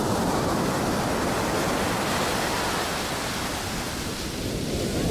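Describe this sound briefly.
Heavy surf from a stormy sea: big waves breaking and washing up a sandy beach in a continuous roar.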